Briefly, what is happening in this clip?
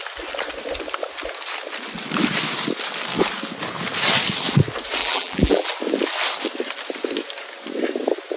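Dry kudzu leaves being crumpled and crushed in the hands into a tinder bundle.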